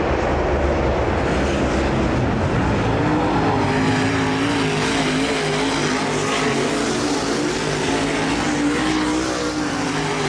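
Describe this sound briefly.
Dirt late model race cars' V8 engines running hard around a dirt oval in a heat race, a continuous loud engine noise from the pack.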